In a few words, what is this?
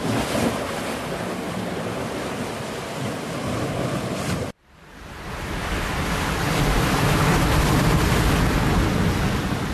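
ocean waves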